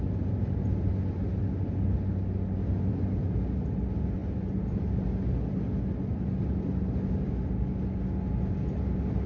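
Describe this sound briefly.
Steady drone of a car cruising on a highway, heard from inside the cabin: tyre and road noise with a low engine hum.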